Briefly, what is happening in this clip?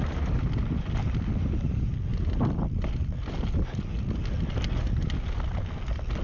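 Transition Patrol mountain bike descending dirt singletrack at speed: wind buffeting the microphone and tyres rolling on dirt, with constant rattles and knocks from the bike over roots and rocks.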